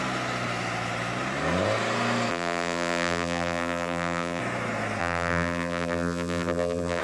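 New Holland 3630 tractor's diesel engine at full throttle under a heavy pulling load in a disc harrow pull. The revs surge up and sag back down twice.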